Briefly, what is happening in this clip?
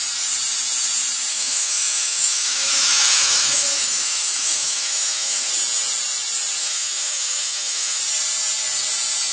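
Handheld electric angle grinder running steadily with an abrasive disc ground against the edge of a sheet-steel panel: a continuous high motor whine over a grinding hiss, as the panel's cut edge is dressed smooth.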